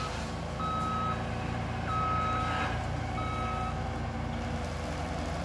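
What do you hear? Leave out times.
Engine of the machine carrying the Alpha Wolf XP mulcher, running steadily.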